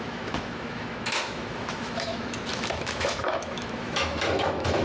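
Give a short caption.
Workshop handling noise: scattered clicks, knocks and clatter of hand tools and metal parts being picked up and set down, over a faint steady hum.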